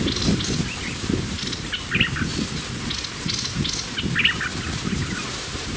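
Bulbuls giving short chirping calls a second or two apart around a decoy cage trap, over a steady low rumbling noise.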